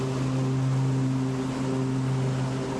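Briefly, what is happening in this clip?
Gasoline lawn mower engine running at a steady speed.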